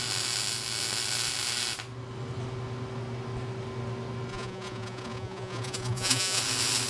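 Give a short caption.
MIG welding and angle grinding on thin steel plate, in several separate stretches of loud, hissing tool noise over a steady hum. Short pauses between them hold a few sharp metal knocks.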